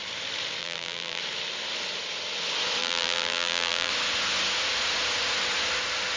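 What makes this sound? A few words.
tractor engine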